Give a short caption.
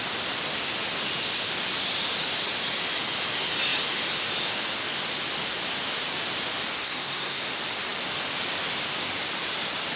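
Dry ice blasting gun giving a loud, steady hiss of compressed air and dry ice while it blasts limescale off machine parts.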